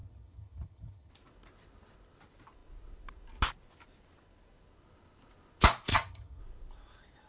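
Three sharp knocks: a single one about three and a half seconds in, then a louder pair a quarter second apart near six seconds, with a low rumble near the start.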